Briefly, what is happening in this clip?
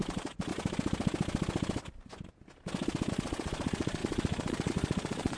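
Handling and rustling as a pump hose is fitted to an inflatable dinghy's valve.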